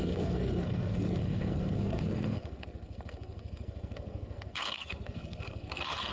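Small off-road buggy engine running under throttle, then dropping abruptly to a low, regular idle about two and a half seconds in. Two brief scraping noises come near the end.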